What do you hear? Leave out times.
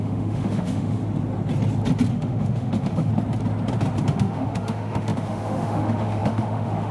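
Engine of the miniature railway locomotive Alan Keef No. 54 "Densil" running steadily under load while hauling the train, heard from a passenger carriage, with scattered short clicks from the moving train.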